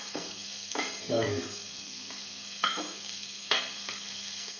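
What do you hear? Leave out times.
Vegetables stir-fried on high flame in a nonstick wok: a steady sizzle, with a spoon knocking and scraping against the pan.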